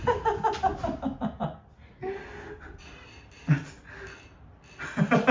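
A person laughing softly: a run of quick chuckles in the first second and a half, and another near the end.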